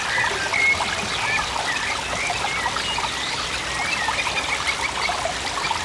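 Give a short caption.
Running water.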